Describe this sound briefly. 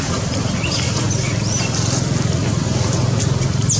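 Forest ambience: birds giving repeated short high chirps, each falling in pitch and scattered throughout.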